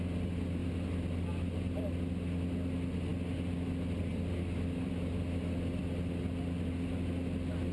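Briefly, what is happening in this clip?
Single-engine light aircraft's piston engine and propeller droning steadily in flight, heard inside the cabin.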